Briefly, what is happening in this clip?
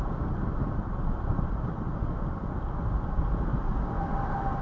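Steady road, tyre and wind noise of a Toyota FJ Cruiser cruising at about 65 mph, heard from inside the cabin.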